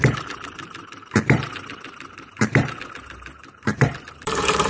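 Miniature hit-and-miss engine turning over slowly, with a sharp double click about every one and a quarter seconds, four times. About four seconds in, a steady, fast mechanical running sound from a small model engine takes over.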